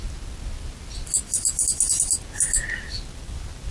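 Computer mouse scroll wheel ticking through about a dozen notches in quick succession, starting a little over a second in, as a document is scrolled down. The clicks are faint.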